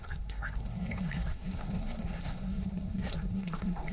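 Water dripping and trickling, with light scattered clicks over a steady low hum.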